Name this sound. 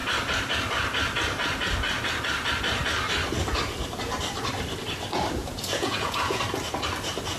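dog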